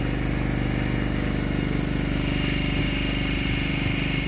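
Engine running steadily aboard a fishing boat, an unbroken tone that holds one pitch.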